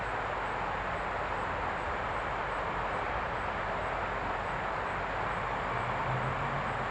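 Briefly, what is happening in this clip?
Steady outdoor ambience: an even hiss with a faint, high, steady whine above it and no distinct events.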